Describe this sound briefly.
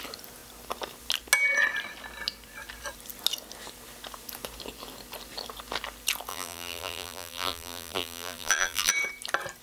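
Close-miked eating sounds: a metal spoon clinks and scrapes against the bowls again and again, between bouts of chewing and mouth noise.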